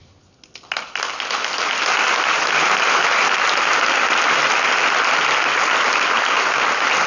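Audience applauding: after about a second of quiet the clapping starts, builds over the next second or two and then goes on steadily.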